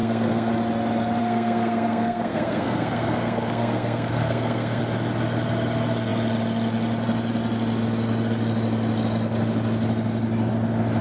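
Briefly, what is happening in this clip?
New Holland Clayson 1545 combine harvester working through a rice crop, its engine and machinery giving a loud, steady, unbroken drone.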